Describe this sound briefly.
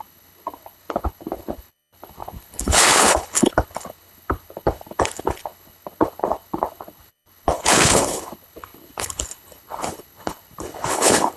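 A dog gnawing and chomping on a bone held between its paws: irregular clicks and crunches of teeth on the bone.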